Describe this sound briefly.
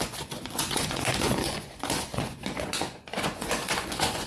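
Folded paper leaflet crinkling as it is handled and unfolded: an uneven run of short crackles.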